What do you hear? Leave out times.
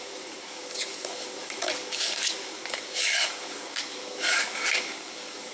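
Hands handling Blu-ray packaging.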